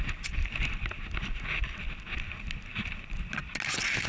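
Rubbing, rattling and wind rumble on a camera strapped to a moving dog's harness, with scattered sharp clicks and a steady hiss. A louder rushing noise comes near the end.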